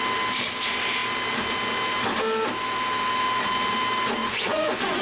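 Printrbot Go Large V2 3D printer running a print: its stepper motors whine as the print head moves. The whine holds one steady tone, then briefly jumps to other pitches about two seconds in and again near the end.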